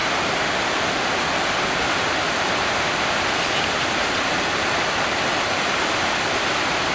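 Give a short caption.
A waterfall cascading over boulders, a steady, even rush of falling white water.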